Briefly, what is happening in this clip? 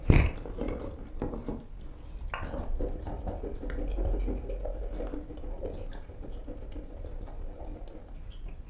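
Wet, sticky mouth sounds of eating a thick grey chalk paste, mixed with a metal spoon scraping and clicking in a plastic bowl.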